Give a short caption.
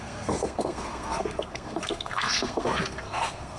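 Water splashing and dripping as green mangoes are rubbed and rinsed by hand in a plastic basin of water, in irregular splashes and drips.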